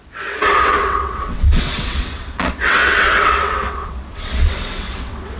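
A man breathing hard through frog squats: two long, noisy breaths a couple of seconds apart, each followed by a soft low thud as he moves on the mat.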